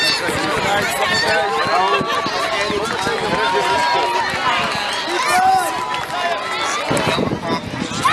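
Many voices shouting and calling out over one another, spectators and players at a youth football match, with a burst of louder shouts near the end.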